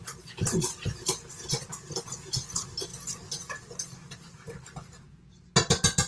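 Whisk stirring dry flour mix in a mixing bowl, a steady run of light ticks against the bowl. They fade out about four and a half seconds in, and after a short pause come back as faster, louder taps near the end.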